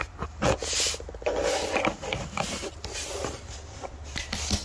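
Colour pens being handled and set down: scattered light clicks and taps, a few in quick succession near the end, over a steady low hum.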